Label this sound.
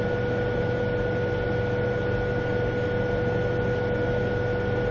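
electrical hum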